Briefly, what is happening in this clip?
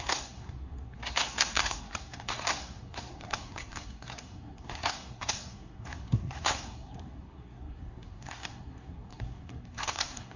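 Stickerless 3x3 puzzle cube being turned by hand: sharp plastic clicks of its layers snapping round, in irregular runs of quick turns with short pauses between.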